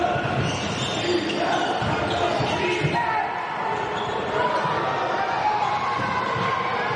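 Basketball dribbled on a hardwood gym floor, with repeated bounces, under shouting voices from players and the crowd echoing in the hall.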